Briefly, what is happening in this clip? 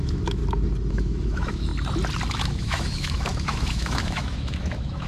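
Shallow water splashing and sloshing as bare feet wade through weedy pond shallows and a woven basket is worked in the water.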